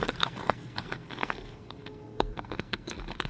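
Irregular crunching and crackling clicks from someone shifting on snow-covered pond ice.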